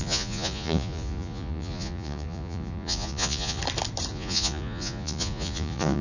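Foil Pokémon booster pack wrapper crinkling and crackling as it is handled, with light ticks of cards being set down. The crackling grows denser past the middle, with a louder crackle near the end.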